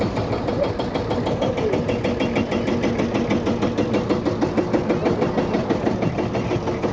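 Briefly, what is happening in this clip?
Vintage tractor engines running as tractors drive slowly past one after another, including a red Massey-Harris.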